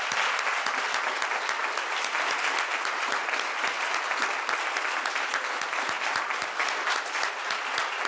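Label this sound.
audience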